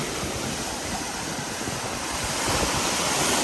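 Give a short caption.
Ocean surf breaking and washing up the sand in slow swells, with wind rumbling on the microphone.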